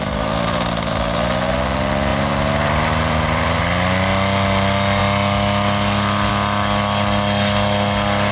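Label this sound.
paramotor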